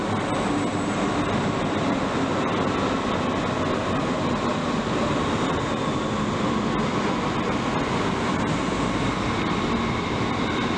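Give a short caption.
Red DB S-Bahn electric trains running along the platform in an underground station: steady rail rumble under a whine of slowly gliding tones from the electric traction motors, echoing in the tunnel.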